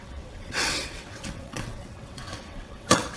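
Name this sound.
knock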